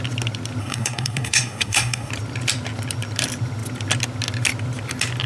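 Hard plastic parts of a TFC Divebomb transforming robot figure clicking and clacking as they are handled and fitted together. The clicks come at an irregular pace, and the two loudest fall about one and a half seconds in.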